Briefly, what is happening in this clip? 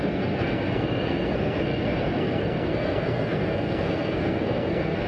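Jet engines of a Boeing 767 freighter taxiing at low power: a steady rumble with thin high whining tones that come and go.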